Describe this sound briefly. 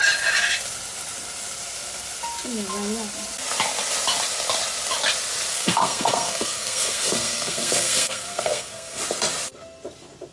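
Food sizzling in a pan as it is stirred, with a utensil repeatedly clicking and scraping against the pan.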